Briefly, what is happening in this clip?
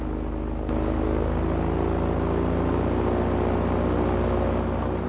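Airboat engine and propeller running steadily under way.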